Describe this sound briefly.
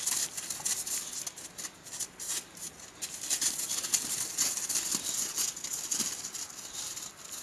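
Boxer dogs' paws crunching and scrabbling on crusted, icy snow as they tug and tussle over a rag, in irregular bursts of crackling crunches.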